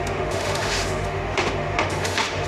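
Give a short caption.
Kitchen knife chopping bell pepper on a cutting board.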